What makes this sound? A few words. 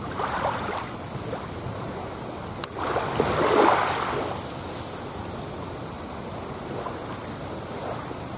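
waves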